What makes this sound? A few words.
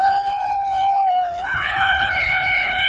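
man yelling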